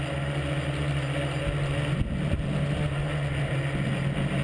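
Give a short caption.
Tricopter's electric motors and propellers whirring steadily, heard close up from the camera mounted on the aircraft as it flies.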